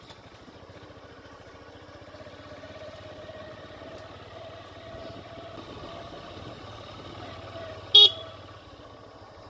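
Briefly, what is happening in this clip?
A small vehicle's engine running steadily as it drives along.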